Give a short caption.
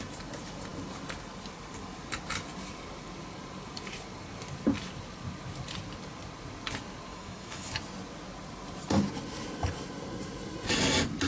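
Small clicks and taps of a little screwdriver working a screw in the base of a diecast Matchbox toy car, as the metal car is handled.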